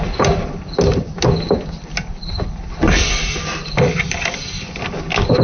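Sharp clicks and knocks of brass hose fittings being handled and plugged into a gas manifold, about ten in all, with a brief hiss about three seconds in.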